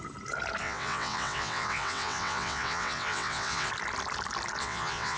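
Pork boiling in coconut milk in a wok, bubbling and crackling faintly. The crackle grows louder about half a second in, as the lid comes off the pan.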